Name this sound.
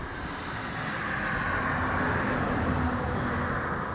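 passing car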